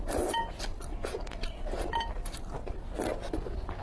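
Slurping of rice noodles and spicy broth, with chewing, in several short, loud slurps.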